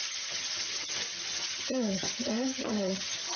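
Steady sizzle of a pork loin searing in a hot pan, with a wooden spoon stirring and scraping thick mashed potatoes in a pot. A voice is heard briefly about halfway through.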